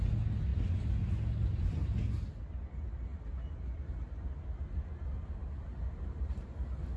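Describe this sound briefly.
Freight train rolling past close by, a loud, heavy rumble from its open-top hopper cars.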